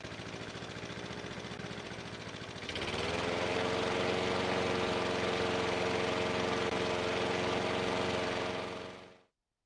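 Lawn mower engine running at a pulsing idle, then speeding up about two and a half seconds in to a louder, steady run, and cutting off shortly before the end.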